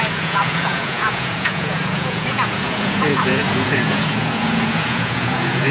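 Busy night street-food ambience: a steady low hum like an idling engine under the scattered chatter of diners and passers-by, with a few sharp clinks.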